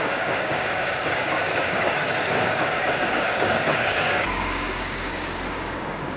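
A steam train passing close by, a loud steady rush of steam and running wheels. It cuts off abruptly about four seconds in, leaving quieter outdoor background with a low steady hum.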